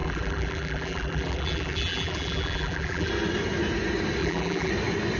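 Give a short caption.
Steady street-traffic rumble mixed with batter-coated potato vadas sizzling as they deep-fry in a large wok of hot oil.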